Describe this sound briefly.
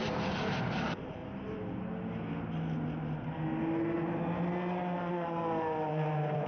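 Porsche 987 Cayman race car's flat-six engine at full throttle, heard from trackside: the pitch climbs through the gears, drops at each shift and swells as the car passes.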